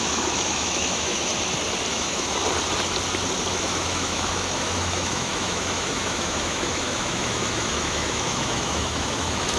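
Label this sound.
stream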